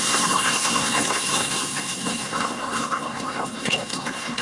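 Hens clucking, while water is poured from a steel mug into a karahi of frying chicken curry. A steel mug is set down with a sharp clink about four seconds in.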